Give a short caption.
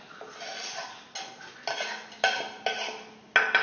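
Stainless steel bowl clinking and scraping against the rim of a steel mixer-grinder jar as soaked rice and chana dal are scraped out by hand and drop into the jar, with many irregular small knocks.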